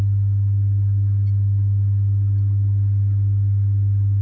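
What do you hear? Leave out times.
A steady low hum at one unchanging pitch.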